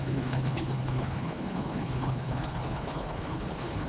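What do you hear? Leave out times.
A steady hiss with a constant high-pitched whine.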